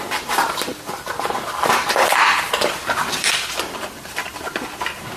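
Hands handling packaging and small parts: light rustling with scattered clicks, loudest about two seconds in.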